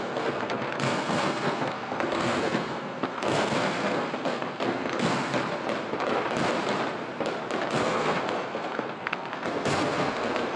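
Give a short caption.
Aerial fireworks display: a loud, dense barrage of shell bursts, one bang on top of the next with no pause.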